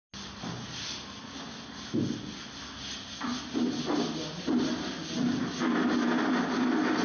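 Wooden panel and boards rubbing and scraping as they are slid and pressed into place against a wall, in irregular strokes that get busier and louder from about three and a half seconds in. The sound drops out briefly just after the start.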